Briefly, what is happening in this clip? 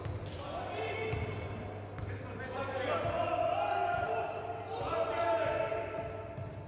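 Basketball dribbled and bouncing on a hardwood gym floor during play, with voices of players and spectators calling out, echoing in a large sports hall.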